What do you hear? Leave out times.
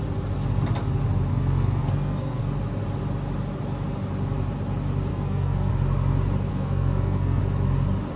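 JCB 3DX backhoe loader's diesel engine running under hydraulic load, swelling and easing as the backhoe digs and swings.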